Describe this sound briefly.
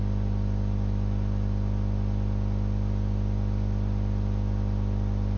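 Steady electrical mains hum with a buzzing stack of overtones over a constant hiss, picked up by the recording chain; nothing else happens.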